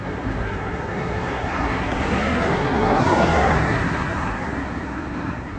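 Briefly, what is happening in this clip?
Street traffic.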